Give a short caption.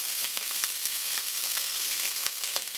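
Bacon and sliced onion sizzling steadily in a frying pan, stirred with wooden chopsticks that click and scrape against the pan now and then.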